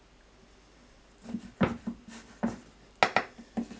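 Kitchen knife cutting soft fudge and knocking on a wooden chopping board: after a quiet start, a run of sharp knocks, several close together.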